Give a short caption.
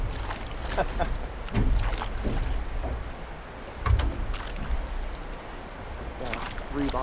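Rowing boat under oars on a river: a constant low rumble of water and wind on the camera microphone, with scattered knocks and clicks from the boat and oars, and a few short bits of muffled voice.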